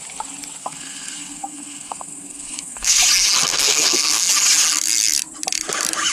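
A steady high insect buzz with a few soft ticks. About two and a half seconds in, a loud rushing, splash-like noise lasts a couple of seconds, then breaks into shorter bursts.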